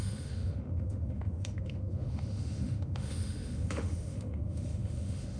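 Newborn French bulldog puppies suckling at their mother's teats: irregular wet smacks and clicks, roughly one every half second, over a low steady rumble.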